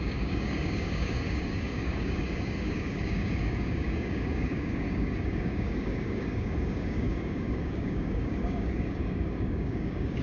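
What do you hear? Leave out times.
Outdoor seaside ambience: a steady low rumble of wind on the microphone with ocean surf hissing.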